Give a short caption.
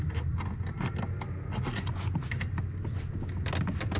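Irregular small metal clicks, taps and rattles of hands fitting the retaining clip onto the brake pedal pushrod under the dashboard of a 2000 Chevrolet Silverado 2500, over a steady low hum.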